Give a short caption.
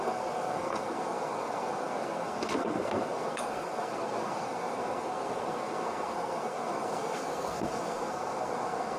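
A steady background hum with a handful of short, sharp clicks and knocks from handling a USB-rechargeable electric arc lighter and a candle stub while the arc is held to the wick.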